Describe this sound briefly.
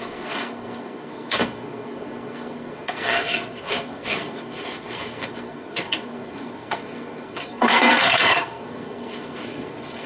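A metal utensil clinking and scraping against a wire air-fryer rack as salmon fillets are turned over.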